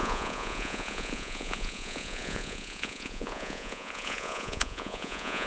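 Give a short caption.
Mountain bike riding over a dirt singletrack: steady tyre noise over dirt and rocks, with the bike rattling and a few sharp knocks.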